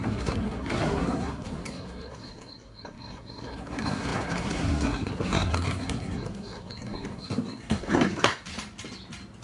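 Four-wheeled kick scooter's small wheels rolling over wooden decking: a rumbling rattle that swells twice, then several sharp knocks near the end as the wheels bump over the boards.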